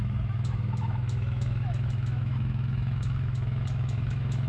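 Steady engine drone of the vehicle towing a string of open cow-painted ride carts, heard from a rider's seat, with irregular clicks and rattles from the carts two or three times a second.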